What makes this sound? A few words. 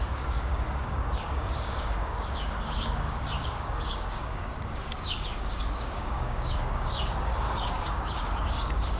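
birds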